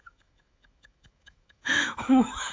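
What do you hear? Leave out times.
A person giggling in a quick run of short, rising-and-falling 'ha' sounds.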